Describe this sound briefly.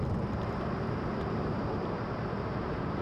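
A car driving at expressway speed: steady tyre and road noise with engine hum, heard from inside the car.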